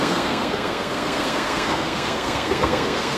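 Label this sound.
ocean waves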